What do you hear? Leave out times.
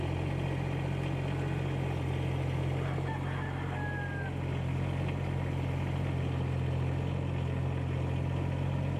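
Compact tractor engine running steadily just after being started.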